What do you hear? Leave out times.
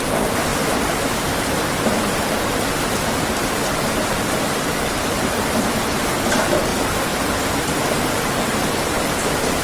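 Steady rain falling, an even hiss of many drops with a few sharper individual drop hits on a surface.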